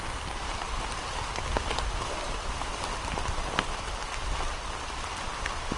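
Heavy rain falling steadily, an even hiss with scattered sharp clicks of single drops.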